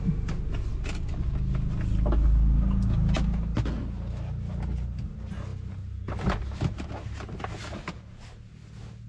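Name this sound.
car door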